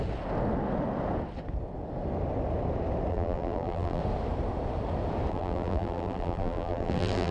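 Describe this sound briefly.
Wind noise from the airflow over the camera microphone under an open parachute canopy: a steady rush, with a few short louder gusts.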